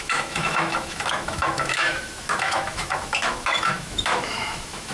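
Four-foot fluorescent tubes being twisted out of their sockets and slid out of a metal ceiling fixture: an irregular run of clicks and scrapes, some with a brief glassy ring.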